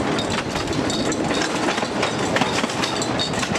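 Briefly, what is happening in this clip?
Steady running noise of a narrow-gauge train hauled by a TU2 diesel locomotive, with wheels clattering over the rails.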